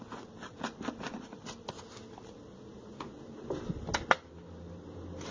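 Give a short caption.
Clicks and knocks of a plastic glue bottle being handled and capped over a glass on a wooden table.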